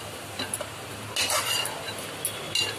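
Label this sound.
spoon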